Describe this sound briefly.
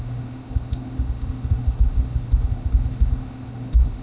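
Typing on a computer keyboard.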